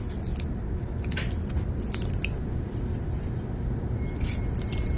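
Blue plastic protective film on a steel watch bracelet crinkling and rustling as fingers handle and peel at it: short, scattered crackles over a steady low background noise.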